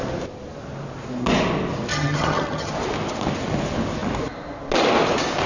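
Two sharp knocks ringing out in a large echoing hall, about three and a half seconds apart, the second much louder than the first.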